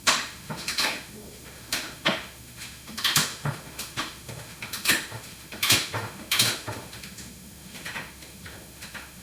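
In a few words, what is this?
cabinet door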